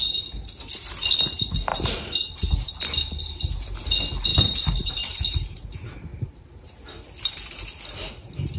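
A cat's wand toy jingling faintly with a high metallic tinkle that comes in short bursts as a tabby cat bats and pounces on it, over soft thuds of paws on a rug.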